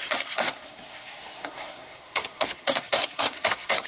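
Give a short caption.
Wire whisk beating flour in an enamel bowl.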